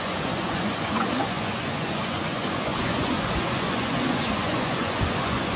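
Steady, even rush of stream water flowing over rocks.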